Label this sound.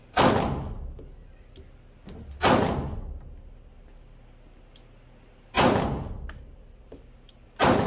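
pistol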